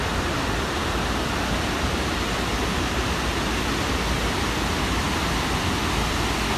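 Water of the Snake River pouring over the long, low weir of Idaho Falls and down through the rocks below: a steady, even rush of falling water.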